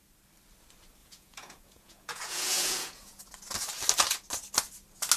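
Hands handling a cardboard accessory box and its plastic-bagged contents. A rustling scrape comes about halfway in, then a run of sharp clicks and taps.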